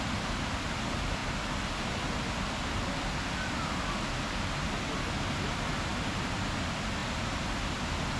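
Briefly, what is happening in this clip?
Waterfall pouring: a steady, even rush of water.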